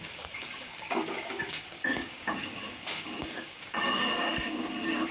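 Scattered light clinks and knocks of a metal wok and spoon and other kitchen pots, with a fainter drawn-out sound about three and a half seconds in.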